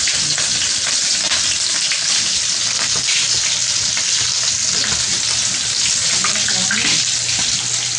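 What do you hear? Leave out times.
Dalagang bukid (redbelly yellowtail fusilier) halves deep-frying in hot oil in a pan, with a steady sizzle and a few sharp pops.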